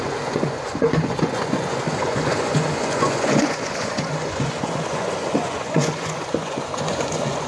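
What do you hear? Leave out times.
Many fish thrashing at the surface, crowded inside a drawn net.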